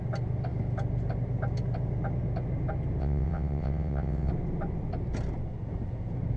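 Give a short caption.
DAF CF 400 truck's diesel engine running under way, heard inside the cab.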